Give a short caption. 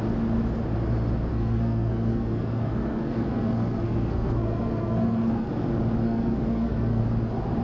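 Steady low hum from a Hankyu electric train standing still, its onboard equipment running, with a deeper rumble underneath. The hum tones fade and return slightly, with no sign of the train pulling away or braking.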